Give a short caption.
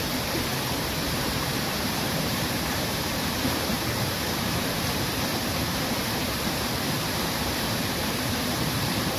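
Fountain water jets spraying and splashing down into the pool: a steady, dense hiss of falling water.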